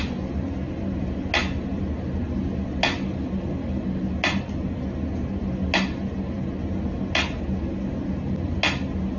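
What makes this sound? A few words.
metronome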